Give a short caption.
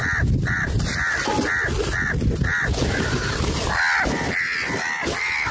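House crows cawing.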